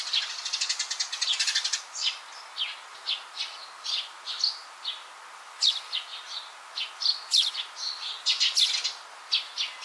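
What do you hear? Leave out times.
Small birds chirping: many quick, high chirps in busy clusters, with a few short lulls between them.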